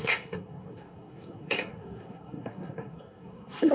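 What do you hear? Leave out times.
Kitchen knife slicing through raw pumpkin and knocking on a wooden cutting board.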